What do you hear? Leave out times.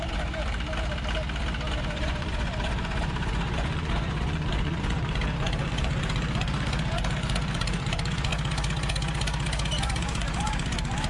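Massey Ferguson 9000 tractor's diesel engine running steadily.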